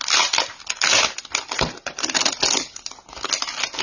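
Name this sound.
plastic packaging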